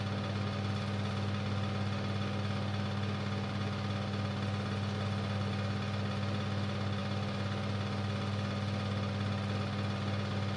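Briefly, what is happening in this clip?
Super 8 film projector running: a steady, unchanging mechanical hum.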